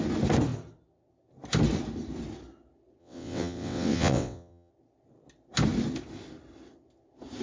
Sound effects > Objects / House appliances
DOORAppl-Samsung Galaxy Smartphone Air Fryer, Tray, Sliding Open, Close Nicholas Judy TDC
An air fryer tray sliding open and closed.
open, air-fryer, Phone-recording, tray, foley, close, slide